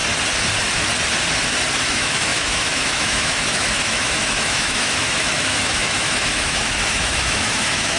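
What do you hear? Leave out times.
Tall waterfall plunging into a pool.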